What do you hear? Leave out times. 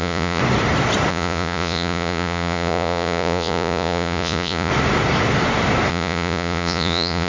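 Scattered short, high bird chirps.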